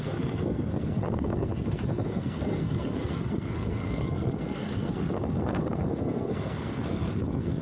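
Motorcycle engine running while riding along a street, with wind rushing over the microphone and a few brief knocks from the road.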